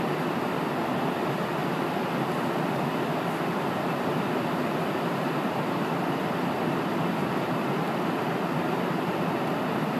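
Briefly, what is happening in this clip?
Steady cabin noise of an airplane in flight, the even rush of its engines and the air streaming along the fuselage, while the plane descends.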